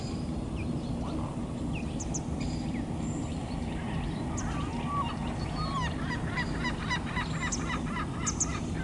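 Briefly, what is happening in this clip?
Waterbirds calling on a lake.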